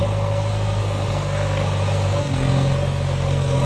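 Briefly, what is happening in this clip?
JCB 3DX backhoe loader's diesel engine working under load as the machine pushes and levels soil, its note rising and falling with the throttle.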